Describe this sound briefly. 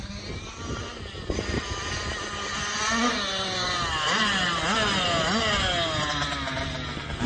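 Small youth dirt bike engines, a Kawasaki KX65 two-stroke and a Honda XR80R four-stroke, accelerating across a field.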